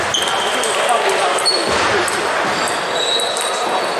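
Table tennis balls clicking off bats and tables in an echoing sports hall with several matches in play, scattered short clicks over a steady background of people talking.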